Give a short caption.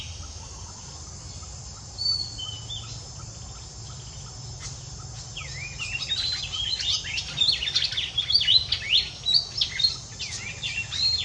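Birds chirping in bursts of quick, high, downward-sweeping calls.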